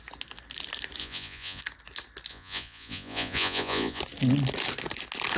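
The crinkly foil wrapper of a Pokémon Lost Origin booster pack being torn open and crumpled by hand: a dense crackle that gets louder about three and a half seconds in.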